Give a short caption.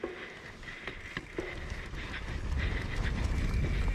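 Mountain bike rolling downhill over a rough grass trail: clicks and knocks from the bike and tyres over bumps.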